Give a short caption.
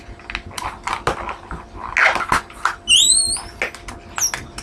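Latex modelling balloon being handled and twisted: scattered rubbery rustles and clicks.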